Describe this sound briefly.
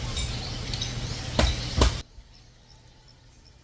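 Outdoor ambience of birds calling.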